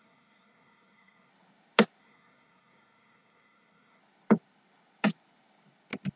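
Computer mouse button clicking five times over faint room tone, the last two clicks in quick succession.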